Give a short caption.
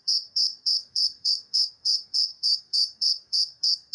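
Cricket chirping.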